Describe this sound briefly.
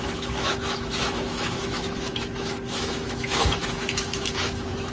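Cardboard tea leaf fortune cards being mixed around inside a cloth drawstring bag.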